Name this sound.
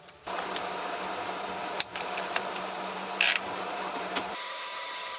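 table saw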